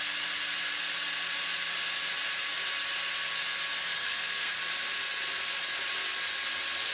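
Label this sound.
angle grinder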